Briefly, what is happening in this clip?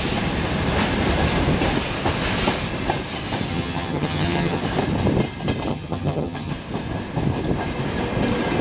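Freight train passing close by.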